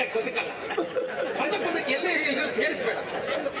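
Several voices talking over one another, a loud, continuous jumble of chatter.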